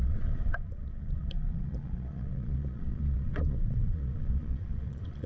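Steady low rumble of river water moving around an underwater camera, with a few sharp clicks on top, the loudest about half a second in and just past the middle.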